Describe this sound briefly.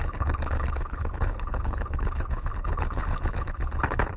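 Engine of a small outrigger fishing boat running steadily, with a constant low rumble beneath a steady hum.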